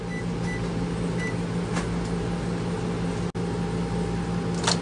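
Microwave oven keypad beeping three times, short high beeps, as the oven is set to cook on high for three minutes, over a steady low hum. A few clicks come about four and a half seconds in.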